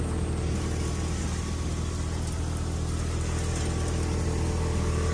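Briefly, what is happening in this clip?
Tractor-driven crop thresher running steadily under load while threshing moong plants: a continuous heavy mechanical drone from the tractor engine and the thresher drum, with a constant rushing hiss of crop going through.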